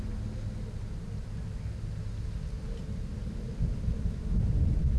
thunderstorm at distance ... SASS on a tripod ... bird calls ... wing beats ... from starling ... wood pigeon ... collared dove ... blackbird ... background noise ... traffic ... voices ... donkey braying ... car / house alarm ... and then the rain arrives ...
Malton, UK